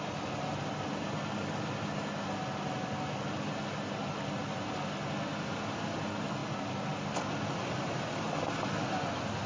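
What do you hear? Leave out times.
Pickup trucks driving past on a snow-covered, slushy road, tyres hissing through the wet snow over the engine noise.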